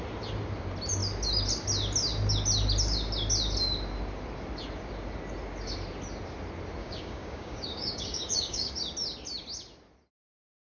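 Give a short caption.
Steady rushing of surf with a low rumble, and birds chirping in two flurries of quick, high, downward-sweeping calls.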